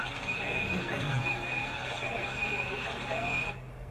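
Soundtrack of a space shuttle film played over loudspeakers in a room: a steady hiss with a faint high tone and faint, distant voices. The sound cuts off just before the end.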